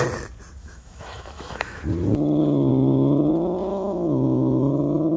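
Maine Coon cat purring: a deep, steady rumble that starts about two seconds in, loud "like a semi truck". A brief rustle of handling comes just before it.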